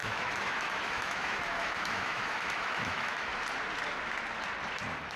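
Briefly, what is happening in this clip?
Large dinner audience applauding in response to the punchline of a joke.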